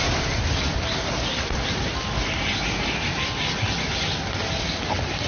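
Steady rain, a soft even hiss, with a single sharp tap about one and a half seconds in.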